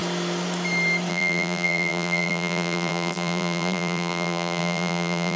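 Bobcat skid steer's diesel engine running steadily as the loader works a brush pile. Four short, evenly spaced high beeps sound from about a second in.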